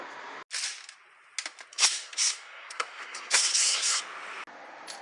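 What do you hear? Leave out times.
Automatic transmission fluid running out of the transmission pan's drain hole into a catch pan, a steady splashing pour. After a cut come several short bursts of a cordless drill spinning out the pan bolts.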